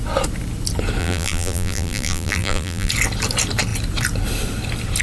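A person chewing a mouthful of noodles and hot dog, heard as soft, irregular small clicks of the mouth, a few of them louder.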